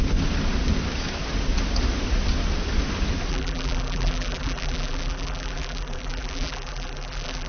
thunderstorm - Propach, thunderstorm
recorded june 1, 2008 - project: "hasenbrot - a private sound diary"